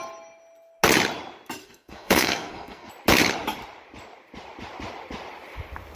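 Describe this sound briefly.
Tisas 1911A1 Service .45 ACP pistol firing at steel plate targets.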